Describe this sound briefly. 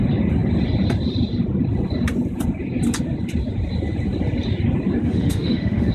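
Tokaido Shinkansen train running at speed, heard from inside the passenger car: a steady low rumble of wheels and rushing air.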